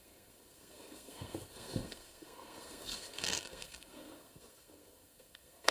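A white cardboard box being handled and set down on a table: soft scuffs and rustles of cardboard, with one sharp click near the end.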